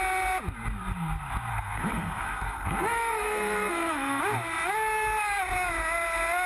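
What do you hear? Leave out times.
RC speedboat's brushless electric motor whining at speed over the rush of water spray, its pitch falling and swooping as the throttle changes.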